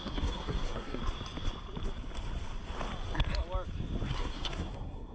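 Wind buffeting a body-worn camera's microphone, with irregular knocks and scuffs of footsteps and handling of firefighting gear, and a faint steady high tone through most of it.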